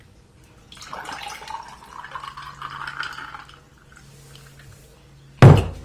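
Juice poured from a bottle into a glass for about three seconds, the pouring sound rising in pitch as the glass fills. About five and a half seconds in there is a loud thump, followed by a couple of lighter knocks.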